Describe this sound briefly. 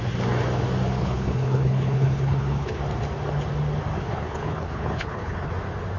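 Ambulance van driving past without siren.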